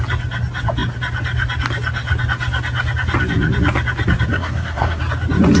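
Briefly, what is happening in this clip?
French bulldog panting in short bouts of breaths, over a steady low hum.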